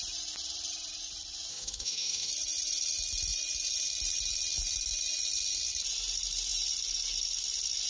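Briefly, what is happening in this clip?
A wire brush spun by a cordless drill scrubbing sheet-metal clock parts: a steady high scratchy hiss with a faint motor whine underneath.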